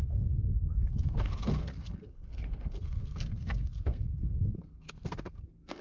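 Wind and boat noise on the microphone: a low rumble with scattered clicks and knocks, easing off about five seconds in.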